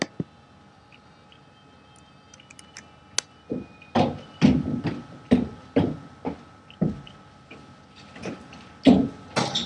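Biscuit being chewed: a run of crunching chews about twice a second, starting about three and a half seconds in, after a couple of sharp clicks.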